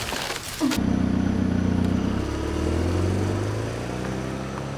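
A car's engine running steadily as the car drives off down the street, its low hum slowly fading. It comes in about a second in, after a short burst of noise.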